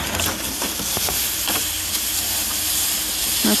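Plastic pulk sled dragged over thin snow, a steady hissing scrape, with a few light crunches under the man's steps.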